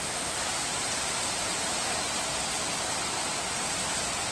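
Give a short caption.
Heavy typhoon rain falling steadily, a dense even hiss.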